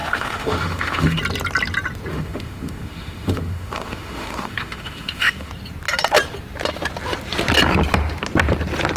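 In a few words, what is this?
liquid pouring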